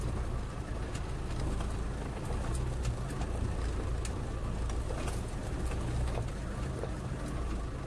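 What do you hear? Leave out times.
Land Rover Defender engine idling steadily, heard from inside the cab.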